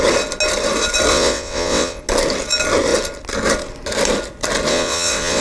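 Metal spoon stirring crunchy cereal and milk in a glass bowl, with a few sharp clinks of the spoon against the glass.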